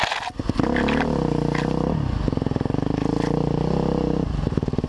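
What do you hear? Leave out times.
Off-road motorcycle engine running hard, its pitch rising and falling with the throttle and dropping off briefly several times, with sharp knocks and scrapes throughout.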